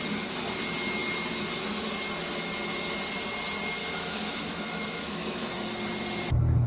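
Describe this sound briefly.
Spray gun blowing white tub-refinishing coating.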